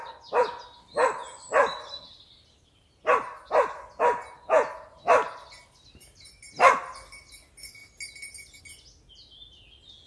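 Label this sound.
dog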